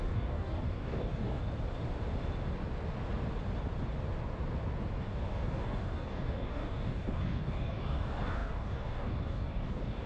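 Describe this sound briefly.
Car driving at steady speed: a constant low rumble of road and engine noise.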